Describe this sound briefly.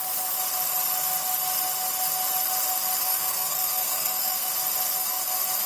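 Film projector running: a steady mechanical whir with several constant high-pitched tones, unchanging in level.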